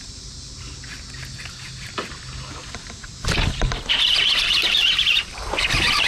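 A baitcasting reel and its line being worked by hand right at the microphone: loud scratchy rubbing and fine clicking in two spells starting about halfway in, with a short break between, after a faint low hum.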